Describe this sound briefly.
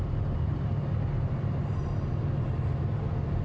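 Steady low rumble of idling diesel train engines, with short loud hisses of compressed air venting from the train's air brakes.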